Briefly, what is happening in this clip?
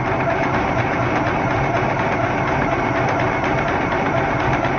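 Electric household sewing machine running steadily, stitching through fabric.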